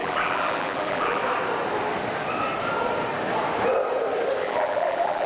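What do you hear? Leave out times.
Dogs yipping and barking in short, high calls over continuous crowd chatter.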